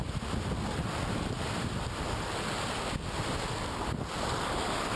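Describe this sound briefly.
Wind buffeting the microphone and water rushing and churning along the hull of a fast-moving boat, over the steady drone of its engine.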